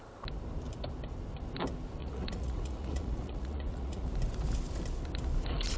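Car-interior dashcam audio of a car driving on a snowy road: a steady low road and engine rumble with scattered sharp clicks and rattles, and one louder knock about one and a half seconds in. The clicks come thicker near the end.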